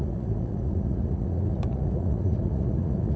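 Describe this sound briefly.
Cadillac CTS-V's V8 engine heard from inside the cabin, running steadily at speed on track.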